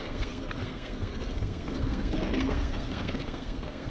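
Wind buffeting the camera microphone while a Specialized Stumpjumper mountain bike rolls over dirt and gravel, its tyres rumbling, with small clicks and rattles from the bike. The rumble swells louder about halfway through.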